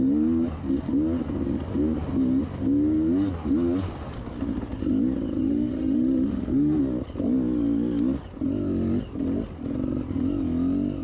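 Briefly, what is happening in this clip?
Enduro motorcycle engine revving in quick throttle blips, its pitch swinging up and down.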